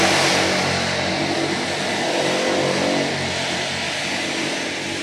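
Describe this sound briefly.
City street traffic.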